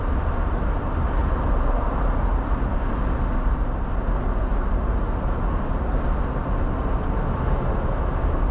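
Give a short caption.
Steady road and engine noise heard inside a car's cabin while cruising on a freeway, a loud, even rumble with no change through the stretch.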